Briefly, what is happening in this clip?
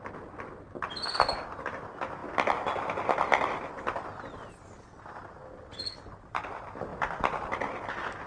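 Bursts of distant automatic gunfire.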